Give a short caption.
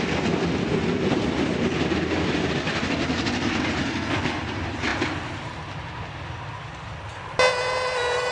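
G-scale garden-railway steam locomotive running on its track: a steady whine with fine clicking of wheels over the rails.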